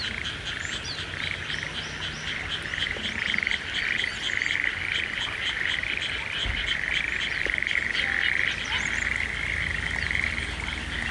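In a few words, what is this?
frogs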